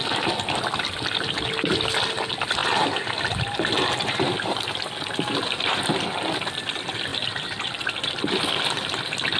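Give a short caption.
Thick starch (nishasta) halwa bubbling and sizzling in hot oil in an iron karahi while a spatula stirs it, with scattered small clicks and scrapes. The halwa is fully cooked, the oil frying around it.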